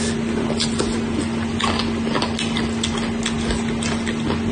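Close-up mouth sounds of chewing crisp green mango: irregular, sharp wet clicks and smacks, about ten of them. A steady low hum runs underneath.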